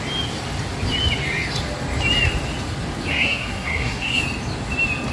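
A small bird chirping: a string of short, high calls about once or twice a second, over a steady low background rumble.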